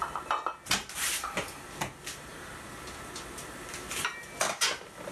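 Plate-loaded iron dumbbells clinking and knocking as they are handled and lifted: scattered sharp metal clicks, with a cluster of clinks near the end as the weights are swung up over the chest.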